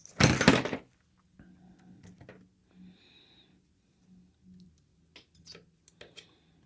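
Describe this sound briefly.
Small clicks and handling noise from soldering tools and a solder spool at a tube amp chassis, over a faint low hum.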